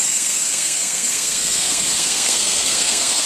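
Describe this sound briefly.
A large seasonal waterfall running in spate with snowmelt, its water falling free down a cliff in a steady, even rush.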